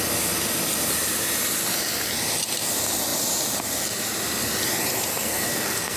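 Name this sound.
sizzling steak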